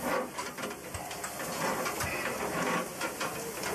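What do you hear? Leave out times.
Steady hiss of steam rising from hot ash and clinker dumped into the ash pit under a steam locomotive during fire cleaning, with irregular clatters of falling ash and clinker.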